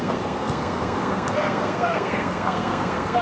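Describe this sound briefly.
Outdoor mini-football match sound.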